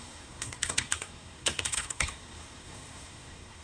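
Computer keyboard typing: two short bursts of keystrokes, then one more click near the end.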